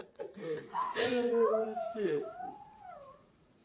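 A person crying in a wavering, wailing voice for about two seconds, after a few short clicks at the start.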